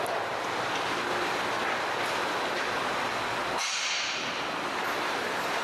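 Handheld camera handling noise over the steady background noise of a large store, with one brief loud rustle about three and a half seconds in.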